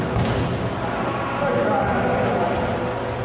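A volleyball being hit, one sharp smack a little under half a second in, echoing in a gymnasium, with players' voices calling out and short high squeaks.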